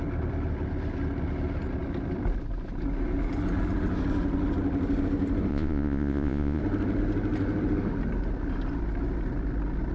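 Boat motor running steadily under way. The engine note dips briefly about two seconds in, then picks up again.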